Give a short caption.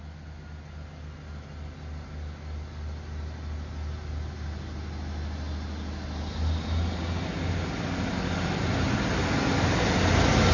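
Diesel train approaching and passing at speed.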